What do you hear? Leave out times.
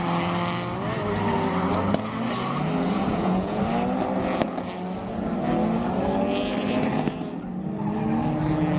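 Several drift cars sliding together, their engines revving up and down on and off the throttle, with tyre squeal and skidding.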